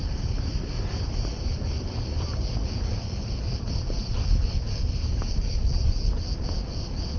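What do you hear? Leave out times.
Steady high-pitched buzzing chorus of cicadas, over a low rumble.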